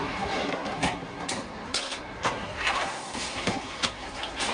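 Clatter of snack-stall kitchen work at the deep fryers: a string of sharp knocks and clicks from the handling of a paper plate and a plastic fry scoop, over steady background noise.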